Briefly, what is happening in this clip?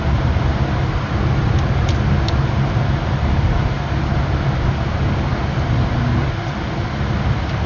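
A steady low mechanical hum runs throughout.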